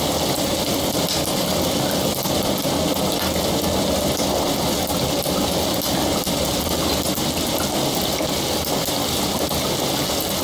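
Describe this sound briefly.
Steady rain with a fire crackling over it: sharp little pops and snaps scattered throughout.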